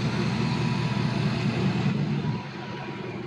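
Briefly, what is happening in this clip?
Diesel truck engine idling steadily with an even low rumble.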